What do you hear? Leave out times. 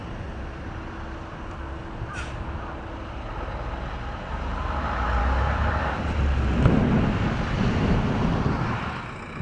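Outdoor roadside ambience with distant traffic.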